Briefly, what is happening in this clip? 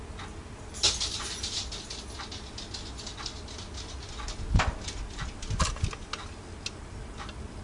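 An Easy Mac cup boiling in a running microwave oven: a steady low hum under irregular ticks and crackles from the steam-lifted lid and the boiling water.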